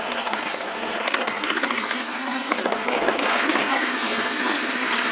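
Model train running, heard from the moving train itself: a quick run of wheel clicks and rattles over rail joints and points in the first half, then a steadier, louder rushing rumble of the running train.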